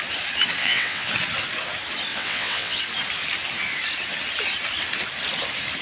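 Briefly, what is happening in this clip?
Pigs rooting and feeding through a garbage heap: a steady rustle and crackle of plastic and debris, with scattered short high chirps.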